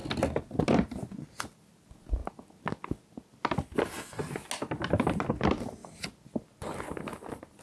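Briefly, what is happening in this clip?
Stiff, crinkly pages of a water-damaged magazine being turned one after another, the warped paper crackling and rustling with each turn. Short pauses come between the turns.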